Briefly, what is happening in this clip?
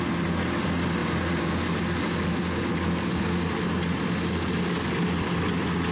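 Kubota rice combine harvester's diesel engine running steadily under load as the machine cuts and threshes rice, a constant drone with no change in pitch.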